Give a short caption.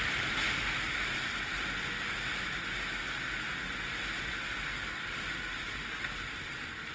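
Ski-Doo 800 snowmobile's two-stroke twin engine running steadily on the trail.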